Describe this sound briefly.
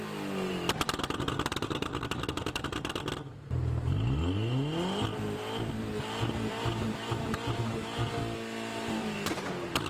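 Audi A4 engine revved hard over and over while the car stays put.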